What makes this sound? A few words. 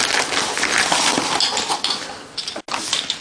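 plastic wrapping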